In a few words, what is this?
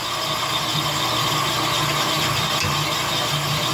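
honing machine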